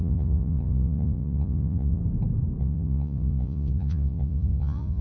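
Car road and engine noise heard from inside the cabin while driving: a steady low rumble, with faint regular ticking about two or three times a second.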